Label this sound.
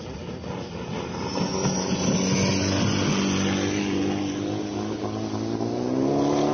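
boat engine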